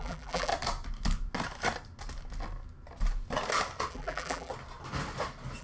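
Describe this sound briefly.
Upper Deck Series 2 hockey card packs being opened by hand: wrappers tearing and crinkling in irregular bursts, with cardboard box and cards handled in between.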